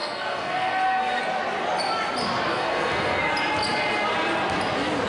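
Basketball game in a gym, with a crowd chattering, a basketball being dribbled on the hardwood court, and scattered short sneaker squeaks. The sound echoes around a large hall.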